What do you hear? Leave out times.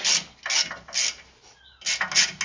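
Metal tools knocking on a Brembo six-piston brake caliper as its cross pin is worked out: a run of sharp clicks and knocks.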